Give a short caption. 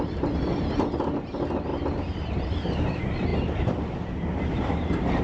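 Electric commuter train running at speed, heard from on board: a steady rumble of wheels on rail with a wavering high whine and an occasional knock.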